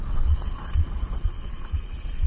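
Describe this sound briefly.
Spinning reel being cranked while playing a hooked fish from a kayak, with irregular low knocks from handling the rod and hull.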